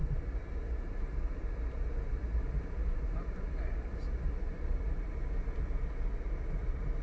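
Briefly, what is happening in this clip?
Off-road vehicle driving slowly on a rough dirt track, heard inside the cabin: a steady low engine-and-tyre rumble that swells and eases with the bumps.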